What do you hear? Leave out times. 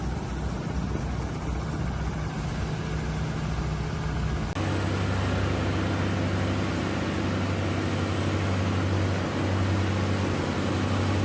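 Heavy diesel trucks running, a steady low engine drone.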